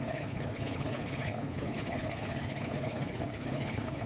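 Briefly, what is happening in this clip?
Marine diesel engine running steadily, a constant low drone with no change in pace.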